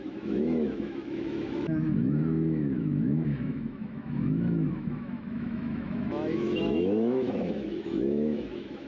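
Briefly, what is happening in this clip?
Kawasaki Z900 inline-four engine revved in short throttle blips.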